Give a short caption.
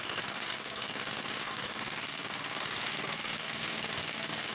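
1957 Staub PP3B walking tractor running with its rotary tiller working the soil; the engine speed rises and falls several times as it works and is steered.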